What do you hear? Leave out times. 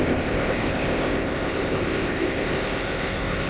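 A D12E diesel locomotive passes close by inside a railway tunnel.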